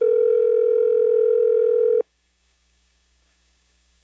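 Telephone ringback tone on an outgoing call: one steady ring about two seconds long that cuts off sharply, while the called phone rings unanswered.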